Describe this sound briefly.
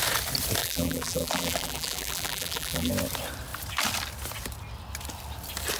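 Grass, weeds and plastic litter rustling and crackling as litter is picked out of the undergrowth by hand.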